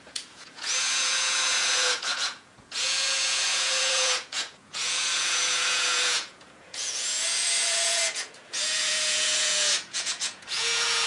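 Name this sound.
cordless drill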